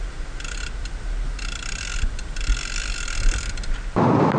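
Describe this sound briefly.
A Penn 4/0 Senator fishing reel ratcheting in stretches as kite line is pulled off it by hand.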